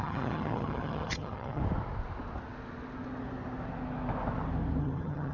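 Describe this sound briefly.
Road traffic on the bridge: a steady rush of passing vehicles with low rumble.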